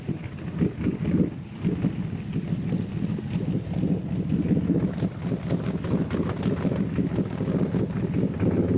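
Can-Am Renegade 1000 XMR ATV's V-twin engine running while the quad sits sunk in a mud hole, with water splashing and bubbling around it.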